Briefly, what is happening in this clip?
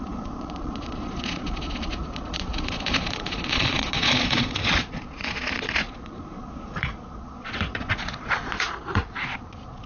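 A thin plastic sheet being peeled away from the set edge of a model-water resin pour, with irregular crackling, scratching and tearing sounds as it comes free.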